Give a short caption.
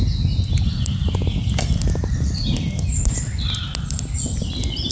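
Sausages and salami cooking on a wire grill over campfire embers.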